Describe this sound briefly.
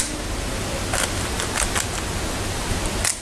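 Plastic 3x3 Rubik's cube being twisted by hand: irregular sharp clicks as the layers turn and snap into place, often several in quick succession.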